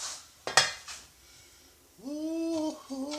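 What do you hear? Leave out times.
Metal utensils clinking against cookware.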